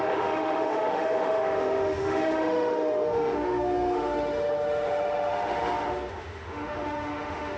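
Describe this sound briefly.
Air horn of an Amtrak GE P42DC Genesis locomotive sounding one long chord as the train approaches.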